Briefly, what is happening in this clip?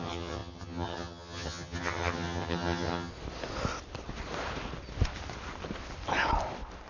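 Handling of gear on dry forest-floor leaves, with scattered clicks and rustles.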